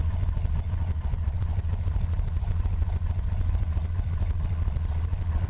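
1977 Chevrolet K10 pickup's engine idling steadily shortly after a cold start, heard from inside the cab.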